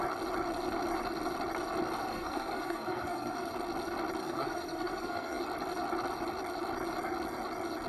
R. Jaguaré - Jaguaré, São Paulo - SP, 05344-030, Brazil - DEPi – Descida da Rua Jaguaré de bicicleta
Este áudio faz parte da oficina de representações do grupo de estudos Devaneios Experimentais e Poéticas Imaginativas (DEPI). A proposta é registrar os sons característicos do “lugar” de cada participante da atividade, refletindo sobre os sentidos explícitos e implícitos emanados por aquele local.
Parte-se do entendimento da bicicleta como lugar. Assim, coloca-se em relevo a relação pessoal com a bicicleta em sua aproximação com o corpo sensível, afinado com as vibrações e sons produzidos pela máquina em uso. Para acentuar estes rangidos, cliques, vibrações e ruídos, e evitar outros sons intensos provenientes da cidade, foi improvisado um microfone de contato afixado ao seat tube (tubo do selim). O resultado é uma representação da imagem sensorial que informa a pilotagem quase em nível subconsciente. Pertencente simultaneamente aos domínios sonoro e tátil em sua experiência direta, aqui traduz-se no domínio sonoro em sua redução enquanto representação.
Região Sudeste, Brasil, 3 September 2021, 17:20